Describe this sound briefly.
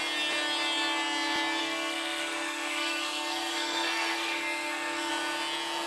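Benchtop thickness planer running loud and steady, its cutterhead planing wooden boards, with a high motor whine.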